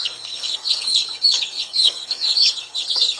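A brooder full of about 80 two-day-old chicks peeping together: many high, short peeps overlapping without a break.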